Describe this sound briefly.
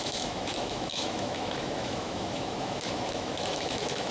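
Plastic snack packaging handled close by: a potato-chip bag and a clear plastic wrapper crinkling and rustling, with scattered sharp clicks.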